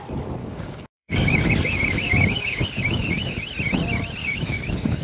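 A high warbling alarm-like tone that rises and falls about three or four times a second. It starts right after a sudden cut to silence about a second in. Wind rumbles on the microphone underneath.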